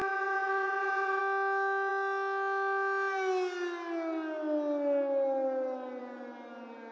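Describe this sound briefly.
Air raid siren sounding an alert, one long wail.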